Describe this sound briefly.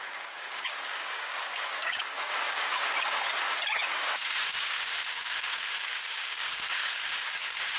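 Scattered metallic clinks, taps and knocks of hand tools and parts as a dumper gearbox is unbolted and pulled apart, over a steady hiss.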